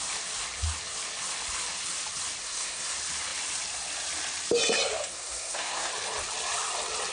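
Kitchen tap water running in a steady hiss while freshly boiled thin wheat noodles are rinsed in cold water, with a brief clank about five seconds in.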